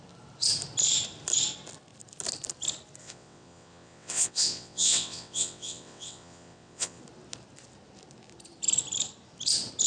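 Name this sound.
chirping animal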